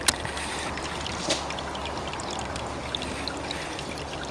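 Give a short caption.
Steady rushing background noise.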